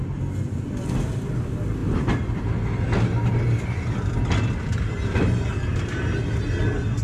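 A streetcar's steel wheels rolling slowly on rails while the car is towed, unpowered, into the barn. Sharp knocks and clanks come about once a second, irregularly, over a steady low hum.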